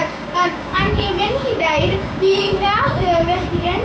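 A boy speaking continuously: a child's voice delivering a speech.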